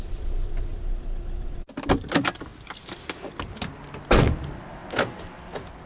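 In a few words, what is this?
van door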